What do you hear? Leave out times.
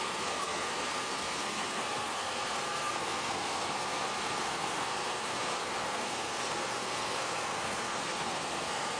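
Cabin noise of a single-engine light aircraft: the piston engine and propeller drone loud and steady as the plane lines up on approach to the runway. A high tone in the drone slowly drops in pitch over the last part.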